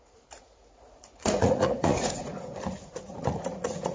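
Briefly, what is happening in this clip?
Light clicks and taps of an old metal lantern's parts being handled and turned.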